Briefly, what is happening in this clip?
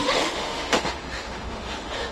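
Traxxas Maxx 4S electric RC monster truck driving and drifting: its motor whine repeatedly rises and falls in pitch with the throttle.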